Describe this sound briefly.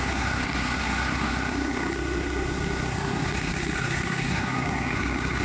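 Mechpro 7 hp pressure washer's single-cylinder petrol engine running steadily.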